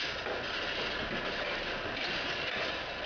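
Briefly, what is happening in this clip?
Automatic insulin syringe assembly machine running: a continuous clatter of small clicks and knocks from its moving parts.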